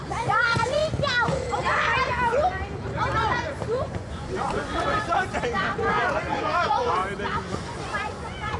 Schiemond, Rotterdam, Nederland - People playing soccer
People playing soccer on public sports fields in Schiehaven, Rotterdam.
Recorded with Zoom H2 internal mics.